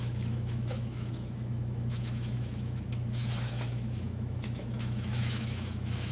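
Baking paper rustling and crinkling in repeated bursts as it is folded and pressed around a leg of lamb, over a steady low hum.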